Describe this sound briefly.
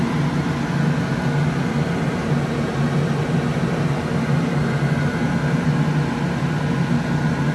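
Steady low mechanical hum of a fan running.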